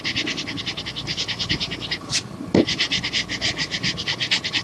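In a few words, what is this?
marker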